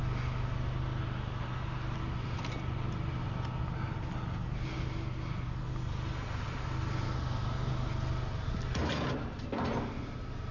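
Vehicle engine idling steadily with a low, even hum. About nine seconds in come two loud clattering knocks, a second apart.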